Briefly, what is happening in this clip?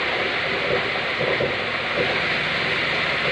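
Polyester popcorn agglomerator running: a steady, loud hissing rush of machine noise as granules pour from its discharge chute, with a faint low hum underneath.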